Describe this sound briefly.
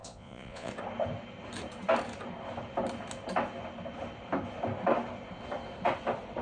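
Miele front-loading washing machine starting a Cottons 95 °C wash.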